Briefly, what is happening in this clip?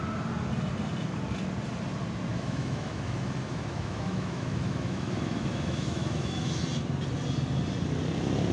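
Road traffic going past.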